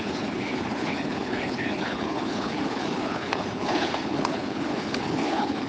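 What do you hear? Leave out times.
Racetrack background.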